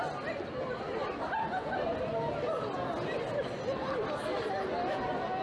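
Several people talking at once in a crowd: continuous, indistinct chatter with no single clear voice.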